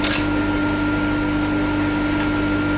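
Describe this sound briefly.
Steel parts and clamps clinking now and then as they are handled and set up on a milling machine table, some clinks ringing briefly. Under them runs a steady electrical hum from the workshop machinery.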